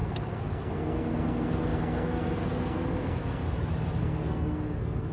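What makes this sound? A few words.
car engine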